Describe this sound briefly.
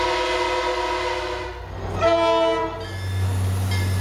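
Diesel commuter-train locomotive horns blowing in three separate blasts.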